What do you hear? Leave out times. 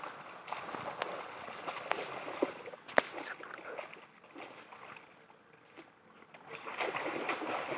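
A dog wading and splashing through a shallow stream.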